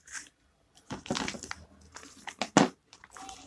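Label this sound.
plastic pouch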